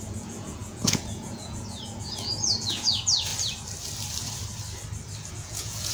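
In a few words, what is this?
bird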